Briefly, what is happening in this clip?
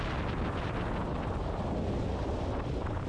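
Steady wind noise on the microphone aboard a motorboat under way on a lake, with a constant low rumble beneath it.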